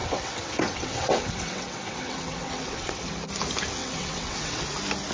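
Barbecue-sauced pork ribs sizzling on a hot grill grate, with a sharp clack of metal tongs against the grate about half a second in and a lighter one just after.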